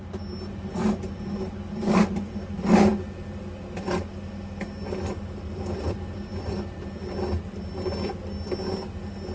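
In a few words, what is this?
clicks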